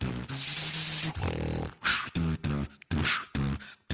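Solo beatboxing: a held bass note with a hissing high sound over it, then a beat of short pitched bass kicks cut by sharp snare hits about a second apart.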